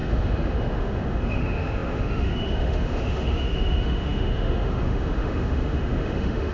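Steady low rumble of train station ambience, with a faint thin high-pitched tone that comes and goes between about one and a half and five seconds in.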